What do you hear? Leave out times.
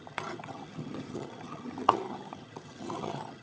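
Wooden spatula stirring and scraping soup in a cast-iron pot.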